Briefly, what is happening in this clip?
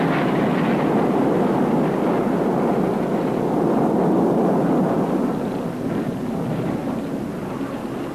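Napalm bursting into fire over a target: a loud, dense rushing noise of the flames that holds steady.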